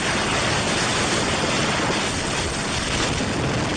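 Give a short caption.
Écureuil helicopter in flight, heard from on board: a steady, even rush of rotor, engine and wind noise.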